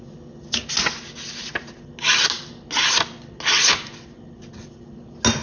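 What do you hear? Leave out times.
Knife blade slicing through a sheet of paper to test its edge.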